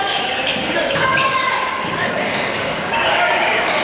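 A basketball dribbled on a hardwood gym floor, with shouting voices over a steady crowd din, all echoing in the large gym.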